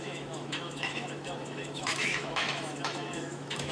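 Boxing broadcast audio playing back quietly: a few sharp clicks and clinks, the strongest about two seconds in, over faint voices and a low steady hum.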